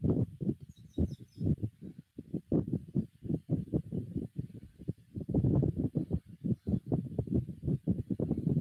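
Irregular low rumbling and buffeting on an open microphone in a video call, typical of wind hitting a phone mic outdoors, with no speech.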